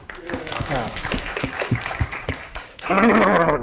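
Audience clapping and laughing, with scattered voices. About three seconds in, one loud voice gives a call with a wavering pitch.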